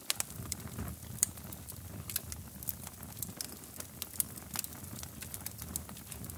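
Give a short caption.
Wood fire burning in a fireplace: a low steady rumble of flames with scattered sharp crackles and pops.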